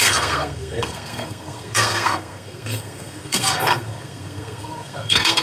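A ladle stirring sardines in sauce and scraping the bottom of an aluminium pan: three separate scraping strokes about a second and a half apart, then a quick rattle of clinks near the end.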